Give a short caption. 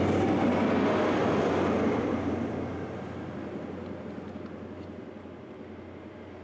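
High Speed Train (InterCity 125) passing through at speed.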